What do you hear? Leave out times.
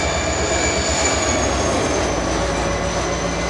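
Diesel-electric freight locomotive pulling away with a train of auto rack cars.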